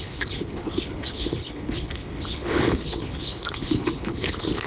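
Ice being crunched between the teeth in a mouthful of saging con yelo: irregular short crackles, with a stronger crunch about three seconds in. Birds chirp faintly in the background.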